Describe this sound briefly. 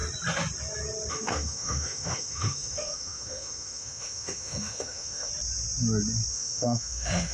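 Steady high insect chirring, with rustling and light clattering of rubber O-rings and seals being rummaged through in a cardboard box and spread out.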